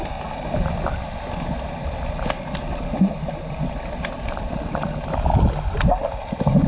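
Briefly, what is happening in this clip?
Muffled underwater water noise: water sloshing and rushing around a GoPro camera held underwater while snorkelling, in irregular low surges.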